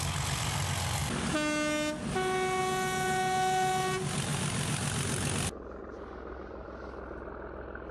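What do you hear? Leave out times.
British diesel locomotives working hard under power.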